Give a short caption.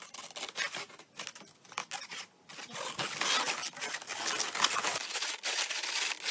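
Inflated latex modelling balloons rubbing and squeaking against each other and against the hands as they are pushed and twisted into shape.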